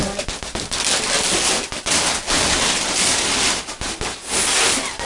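Gift wrapping paper being torn and crumpled as a present is unwrapped, in repeated crinkling bursts with sharp crackles between them.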